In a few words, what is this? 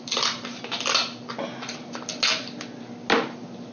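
crab shell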